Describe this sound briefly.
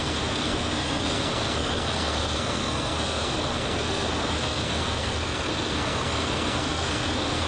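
Cessna 140A's piston engine and propeller running steadily, a loud constant drone with no change in pitch.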